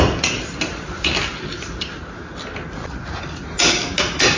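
Steel jack handle clicking and knocking in the socket of a bottle jack as it is fitted: a few light clicks in the first second or so, then a quick run of sharper metal clicks near the end.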